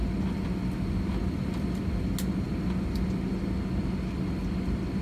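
Cabin noise of an Airbus A320 taxiing: a steady low rumble with a steady low hum, and a single sharp click about two seconds in.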